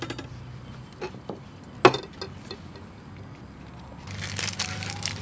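Tableware and food being handled: light clicks and one sharp knock about two seconds in, then a stretch of rustling handling noise from about four seconds in, over a steady low hum.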